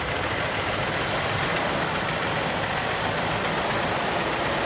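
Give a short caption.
International 9400i semi tractor's Cummins ISX 450 inline-six diesel running as the truck is driven slowly.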